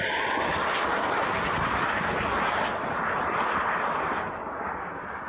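Loud rushing roar of a fired rocket in flight. It fades and grows duller from about two and a half seconds in as the rocket flies off.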